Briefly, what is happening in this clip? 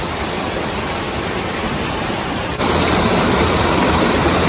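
Small mountain stream rushing and splashing over boulders in little cascades, a steady water sound.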